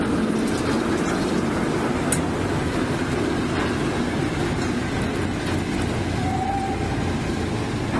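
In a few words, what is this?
diesel locomotive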